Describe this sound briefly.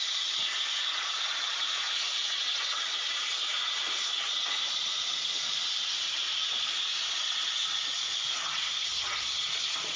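CNC plasma torch cutting steel plate: a steady hiss from the arc and air jet.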